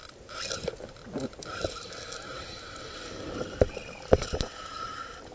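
Underwater sound picked up through an action camera's housing: a muffled wash of water noise with a faint steady whine, broken by sharp knocks at the start and three more between about three and a half and four and a half seconds in.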